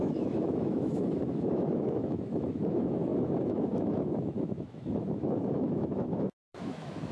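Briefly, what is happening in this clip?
Strong sea wind buffeting the camera microphone: a loud, uneven low rumble that swells and falls with the gusts.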